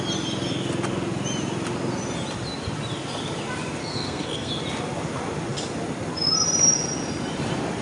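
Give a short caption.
Steady low outdoor background noise with scattered short high bird chirps.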